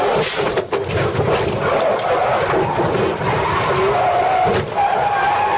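Inside the cabin of a Nissan GT-R as it crashes on a race track: sharp impacts about half a second in, the crash that sets off the airbags, amid steady rushing road and wind noise and a wavering engine tone.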